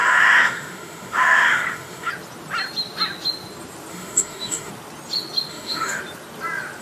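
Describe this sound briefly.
Wild birds calling.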